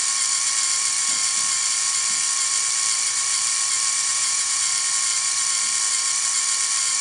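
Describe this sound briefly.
LEGO Mindstorms NXT servo motors and their plastic gear trains whirring with a high, steady gear whine as the robot climbs a stair step.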